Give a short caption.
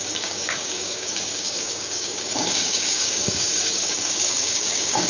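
Shallots sizzling in hot oil in a metal kadai.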